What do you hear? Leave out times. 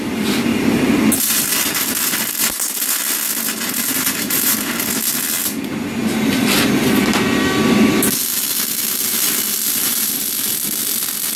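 Power tool working steel in a smithy, in several segments that switch abruptly between a low rushing sound and a high hiss.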